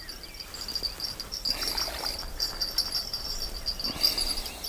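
Insects chirping in a steady high-pitched trill, with a few soft rustles about two seconds in and again near four seconds.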